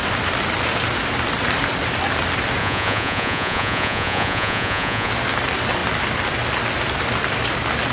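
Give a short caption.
Steady rain falling, an even hiss with no single drops or other sounds standing out.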